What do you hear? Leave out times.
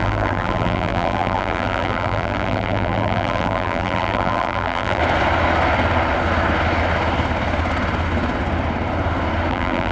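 Sikorsky S-92 helicopter running on the ground with its rotors turning.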